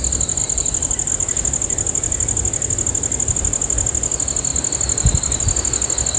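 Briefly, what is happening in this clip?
Steady, high-pitched insect chorus with a fast pulse.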